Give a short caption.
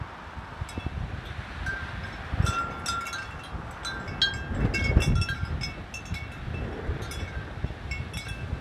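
Wind chimes ringing and clinking irregularly in a gusty wind ahead of a thunderstorm.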